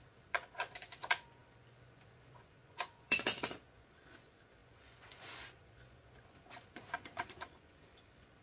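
Loose steel bolts clinking and rattling as they are set down in a parts tray, in three short clusters of sharp metallic clicks, the loudest about three seconds in.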